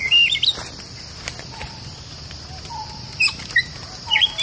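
Oriental magpie-robins giving short, squeaky, jagged chirps. One bout comes near the start and several more come in the last second and a half. Under them runs a steady high insect drone.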